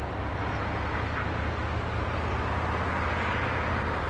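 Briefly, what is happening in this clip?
Cars passing one at a time on a road, each pass swelling and fading with tyre noise.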